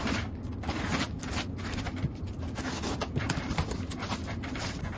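Cardboard shipping box being opened: a box cutter slits the packing tape and the flaps are pulled back and handled, making a string of light scrapes and rustles with a sharper click about two-thirds through.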